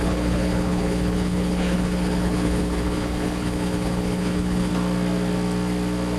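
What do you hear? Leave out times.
Steady electrical mains hum with a stack of overtones, carried in the chamber's audio feed.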